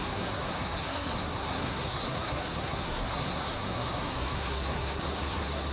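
Steady outdoor background hiss with faint insect chirring and a few faint high ticks about a second in. A low rumble comes in during the last second and a half.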